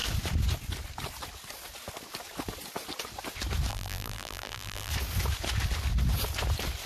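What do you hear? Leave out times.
Footsteps on a rocky dirt trail, a run of irregular scuffs and clicks.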